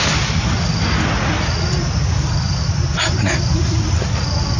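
Insects trilling in the forest undergrowth, a thin high tone that comes and goes, over a steady low rumble. A brief rustle at the start and two short sharp sounds a little over three seconds in.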